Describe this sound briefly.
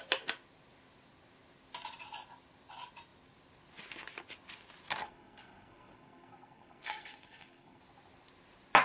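Light metal clinks of a wire-frame coffee dripper being set on a titanium mug, mixed with the rustle of a paper filter being fitted. The clinks come irregularly.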